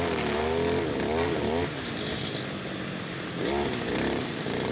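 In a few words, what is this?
brushcutter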